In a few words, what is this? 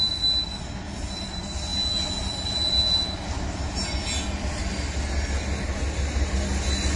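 freight train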